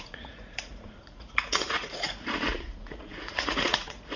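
Ruffles Double Crunch hot wing potato crisps crunching as they are bitten and chewed: a few separate sharp crunches, then denser chewing in the second half.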